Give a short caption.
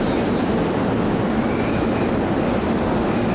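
Steady mechanical drone of a JR East E233-5000 series electric train creeping into the platform and standing, its on-board equipment humming with no sudden sounds.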